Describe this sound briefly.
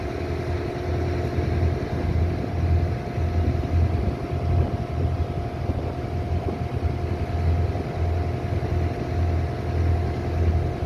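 Small wooden ferry boat's engine running steadily underway: a low, pulsing drone with a constant higher hum over it.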